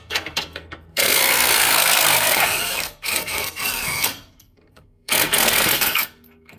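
Ridgid cordless impact wrench hammering on a nut in two bursts, a long one of about three seconds and a short one of under a second, after a few light clicks.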